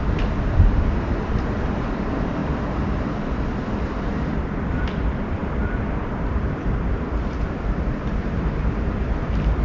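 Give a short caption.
Steady low rumbling background noise.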